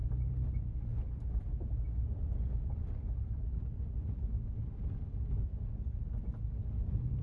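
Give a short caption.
A car's engine and running gear heard from inside the cabin, a steady low hum while the car drives along.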